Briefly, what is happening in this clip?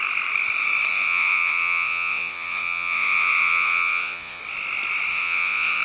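A dense chorus of frogs calling at night.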